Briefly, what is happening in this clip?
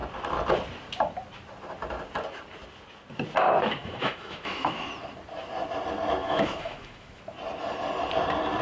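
Hand-pushed wood chisel paring shavings off a block of wood in a series of cutting strokes.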